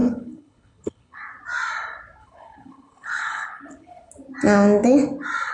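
A crow cawing in the background: two harsh caws about two seconds apart, with a third near the end.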